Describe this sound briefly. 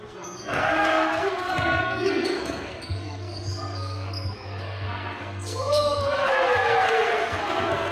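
Basketballs bouncing on a hardwood gym floor, with voices echoing through the large hall.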